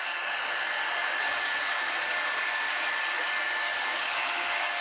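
Handheld hot-air blower running steadily, a constant rushing hiss with a faint steady whine. It is heating the adhesive around an iPhone 5 screen's home button and connectors to loosen them.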